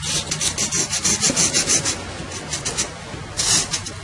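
Felt-tip marker drawn over brown kraft paper along a ruler, in quick scratchy strokes, about five a second, in short bursts with pauses between.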